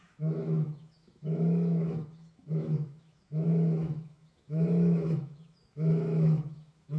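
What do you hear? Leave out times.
A lion's roaring bout.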